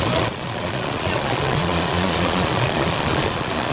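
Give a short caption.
Waterfall water rushing and splashing steadily, loud and unbroken.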